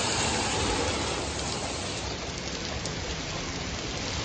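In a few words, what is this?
rain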